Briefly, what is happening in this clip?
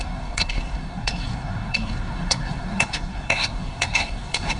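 A metal utensil clinking against a cooking pot as it stirs a pot of mung beans in boiling coconut milk.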